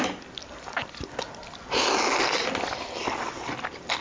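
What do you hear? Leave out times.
Noodles of thukpa noodle soup slurped in three long, loud slurps spread through, with chewing and forks and spoons clicking against glass bowls between them.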